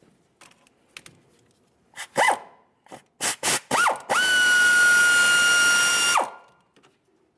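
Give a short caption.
Cordless power tool driving a 10 mm socket on an extension, backing out a brake-hose bracket bolt.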